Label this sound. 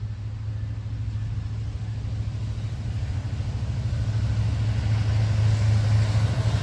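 freight train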